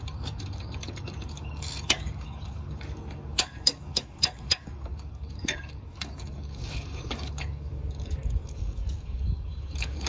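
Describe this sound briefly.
Metal clicks and clinks of hand tools, bolts and nuts on a sickle bar mower's steel cutter bar as knife sections are swapped, with a socket ratchet clicking.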